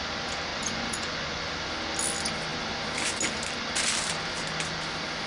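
A few faint metallic clicks and light scraping from a brass toilet bolt being twisted by hand into a plastic anchor in a concrete floor, the sharpest click just under three and a half seconds in.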